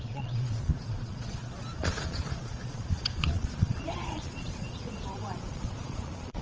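A dog-agility teeter-totter board knocks a few times as a puppy walks across it and it tips, sharpest a little after halfway. Short chirping calls sound faintly behind. About three-quarters of the way through the sound cuts off abruptly into a steadier indoor background.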